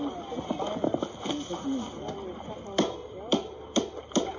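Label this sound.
rock on rim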